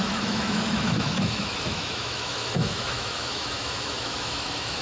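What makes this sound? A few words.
workshop ambience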